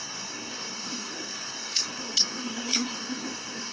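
Three sharp clicks about half a second apart, starting about halfway through, from the blue handheld cutting tool being worked in the hand.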